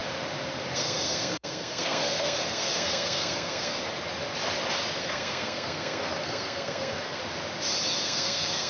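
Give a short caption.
Sawmill band headrig and log carriage at work.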